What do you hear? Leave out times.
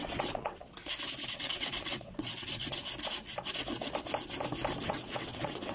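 Hand sanding along the edge of a resin table: quick, even back-and-forth scraping strokes of a folded sheet of sandpaper.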